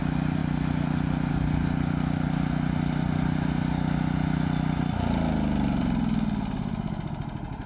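Briggs & Stratton 344cc single-cylinder engine on a pull-behind rough-cut mower running steadily, then shut off about five seconds in. Its pitch falls and the sound fades as the engine and blades wind down.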